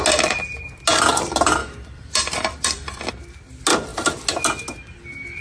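Kitchen tongs clacking and clinking against a plate and the Omnia oven's pan as cooked food is lifted out and set down, a string of irregular clinks over a low steady hum.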